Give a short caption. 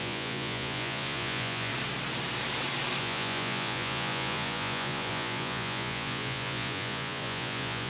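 Rug-washing equipment running.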